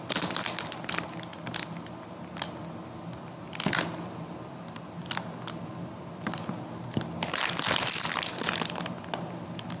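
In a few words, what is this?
plastic bag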